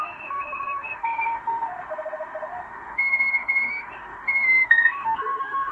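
uBITX HF transceiver receiving Morse code (CW) signals through its speaker over band hiss, being tuned across the 20-metre CW band. The beeping tones jump up and down in pitch in small steps as the tuning knob turns.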